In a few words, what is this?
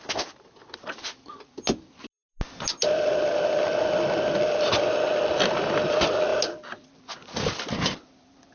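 drill press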